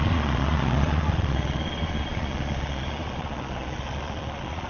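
Small motorbike engine running close by, louder for the first couple of seconds and then fading, over the steady noise of a busy street.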